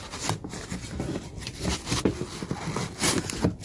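A steel 1911 pistol magazine being worked into a nylon pocket magazine pouch: fabric rubbing and scraping, with a few sharp knocks from the magazine and pouch against a hard surface, the loudest near the end.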